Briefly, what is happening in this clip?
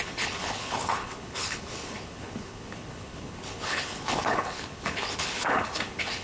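Paper pages of a thick paperback book being turned by hand: a series of about six short rustling swishes, each a page flipped over and smoothed down.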